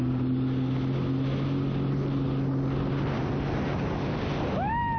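Sea-Doo jet ski engine running at speed over the water, with wind on the microphone and the rush of spray; its steady hum fades into the wind and water noise about three seconds in. Near the end comes a brief high tone that rises and falls.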